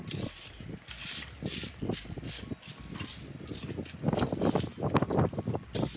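A rake scraping across gravel and dry leaves in quick repeated strokes, loudest about four to five seconds in.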